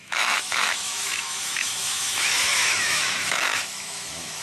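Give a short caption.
Cordless drill-driver with an electric brake, triggered in about five short bursts. Each burst spins up and stops sharply, with a few handling clicks between runs.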